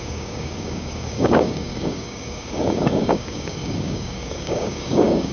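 Brazing torch flame hissing steadily as bronze rod is melted onto red-hot cast iron, with a few short, soft puffs about every second or two.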